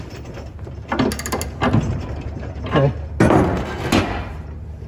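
Socket ratchet clicking as it turns the upper control arm shaft, threading it into its bushing: a quick run of clicks a little over a second in, then single clicks, and two loud sharp metal knocks about three and a half and four seconds in.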